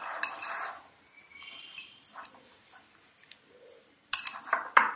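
Grated raw papaya salad being tossed by hand in a glass bowl: a soft rustle of the shreds, then a few sharp clinks against the glass near the end.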